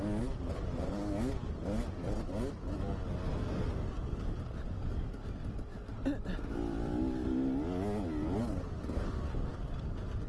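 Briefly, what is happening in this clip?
KTM EXC 300 two-stroke enduro bike's single-cylinder engine under way, its pitch climbing and dropping over and over as the throttle is worked. Short knocks and clatter from the bike over rough ground run through it.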